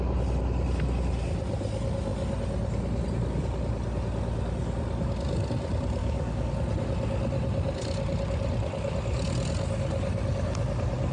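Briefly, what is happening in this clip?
Frick steam traction engine and machinery running.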